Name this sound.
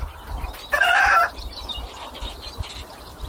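bird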